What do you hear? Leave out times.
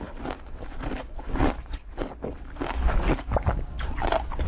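Close-miked eating sounds: crunchy bites and chewing of a clear slab studded with pomegranate seeds.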